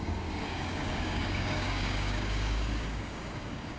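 A car passing at a road junction: its tyre and road noise swells to a peak about two to three seconds in and then fades, over a steady low hum.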